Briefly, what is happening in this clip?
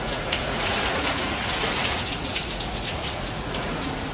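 Garden hose spray nozzle spraying water onto the side of an aluminum boat hull. It makes a steady spatter with many small drip ticks as the water runs off onto plastic sheeting below.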